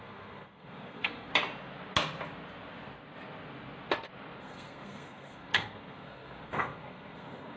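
A metal kadai being handled on a stovetop, with about six sharp knocks and clanks spread over a few seconds and a short ring after some of them, over a steady background hiss.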